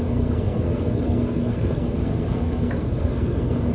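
Steady low rumble of background noise with a faint, broken hum and a couple of faint ticks; no distinct event stands out.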